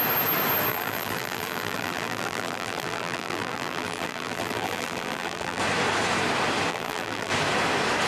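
A train passing, a steady noise of wheels on rail that holds level throughout.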